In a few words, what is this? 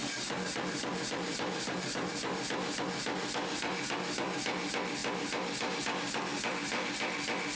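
hammer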